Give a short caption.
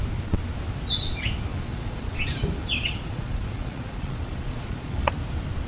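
Knife chopping green herbs on a wooden cutting board in a run of short knocks.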